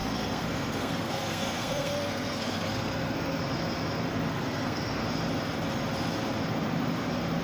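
Air compressor running steadily, building pressure toward the cut-off set on its pressure switch.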